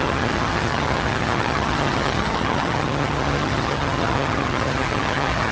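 City street traffic: cars and a motorbike driving past, a loud, steady rush of engine and tyre noise with a heavy low rumble.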